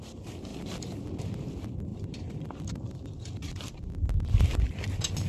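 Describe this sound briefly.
Tent poles and nylon tent fabric being handled while a tent is pitched: irregular clicks, scrapes and crunches.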